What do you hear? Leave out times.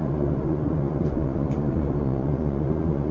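Steady cabin noise inside a Boeing 737 MAX 8 in flight: an even rush of air with a steady low hum from its CFM LEAP-1B engines, unchanging throughout.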